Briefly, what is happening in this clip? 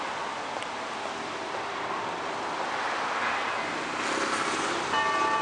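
Wako clock tower's bell sounding the time signal.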